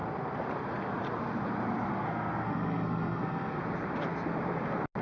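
Strong wind buffeting the microphone, a steady rushing roar that cuts out for an instant near the end.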